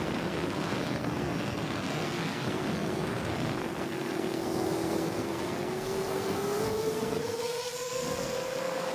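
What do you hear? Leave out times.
Motors and propellers of a heavy FPV drone on an 8S battery whining in flight, over a steady rush of propeller wash and wind. The pitch swings with throttle.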